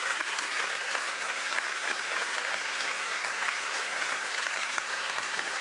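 A large hall audience applauding steadily: a dense, even patter of many hands clapping.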